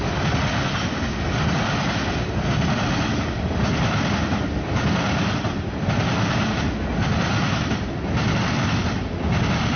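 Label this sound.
freight train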